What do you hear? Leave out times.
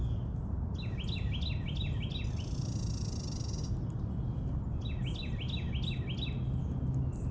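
Songbirds singing.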